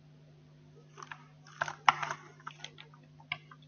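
Crinkling and crackling of a small plastic cup holding citric acid as it is handled and tipped into a plastic funnel on a water bottle. A burst of crackles about a second in is followed by scattered ticks and a sharp click at the end.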